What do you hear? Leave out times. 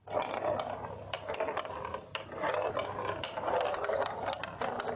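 Plastic Duplo blocks and track pieces clicking and snapping into place, in short separate clicks.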